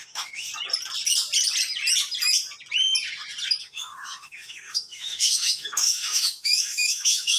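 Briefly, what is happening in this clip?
A mixed flock of small aviary birds chirping and calling together: a near-continuous chatter of high chirps, squawks and trills, with brief lulls.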